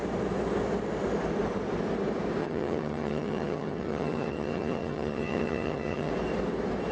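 Resort people-mover tram running, a steady rumble with a thin high squeal or whine that joins in about three and a half seconds in.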